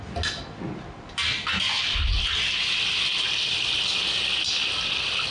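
Water running from a kitchen tap: a few light knocks, then from about a second and a half in a steady hiss of flowing water.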